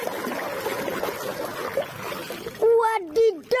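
Water splashing and sloshing as a mud-caked plastic toy double-decker bus is swished about by hand under water to wash the mud off. The splashing stops about three seconds in.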